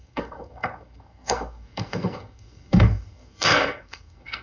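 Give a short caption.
Handling sounds of small fabric tabs with metal D-rings being set down and arranged on a sewing table: a string of light taps and knocks with brief rustles.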